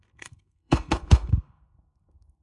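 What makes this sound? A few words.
gunshot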